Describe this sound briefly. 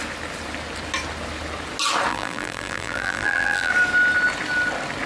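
A metal spatula scrapes against a wok and plate several times in sharp strokes while a garlic chive stir-fry is scooped out, over a faint frying sizzle.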